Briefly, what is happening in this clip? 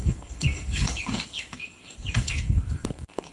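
Sharp knocks and scraping from a length of bamboo being worked on muddy ground, with short high bird chirps in between.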